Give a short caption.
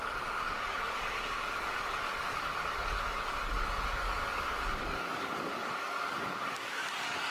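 Boat travel lift running.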